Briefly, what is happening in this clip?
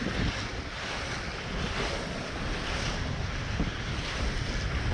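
Wind buffeting the microphone over the rush and splash of water along the hull of a sailing yacht under way in choppy water.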